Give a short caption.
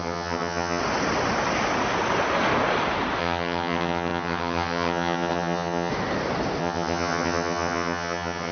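Sea waves washing onto a shore.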